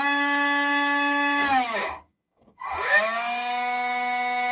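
An RC truck's electric drive motor and gearbox whining at speed with no engine sound from the module. It spins up, winds down and stops about two seconds in, then spins up again and runs steadily at a slightly lower pitch. This is the ESC giving the motor more speed in one direction than the other.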